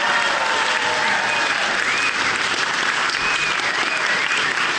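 Audience applauding steadily, with a few high calls rising over the clapping.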